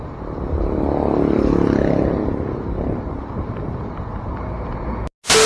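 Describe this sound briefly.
Low wind and road rumble.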